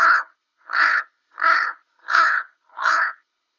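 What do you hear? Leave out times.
Large-billed crow calling.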